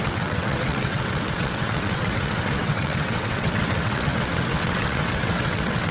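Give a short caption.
Mitsubishi A6M5 Zero fighter's Nakajima Sakae 21 fourteen-cylinder radial engine idling steadily, turning the propeller with an even rapid firing beat.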